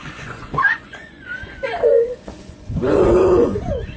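A woman gagging and retching: a few short strained throat noises, then one longer, louder retch near the end.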